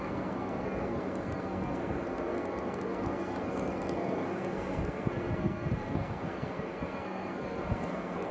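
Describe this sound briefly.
A steady mechanical hum with a constant low tone.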